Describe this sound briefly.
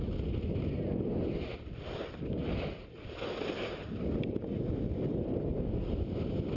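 Wind buffeting a helmet-mounted camera, with skis sliding over spring snow on a downhill run.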